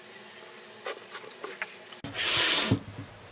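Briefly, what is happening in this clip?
Wooden toy car parts being handled on a workbench.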